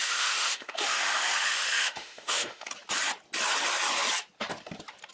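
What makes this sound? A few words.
cordless ratchet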